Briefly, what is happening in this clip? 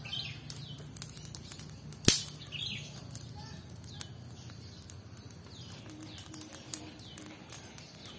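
Wood fire crackling.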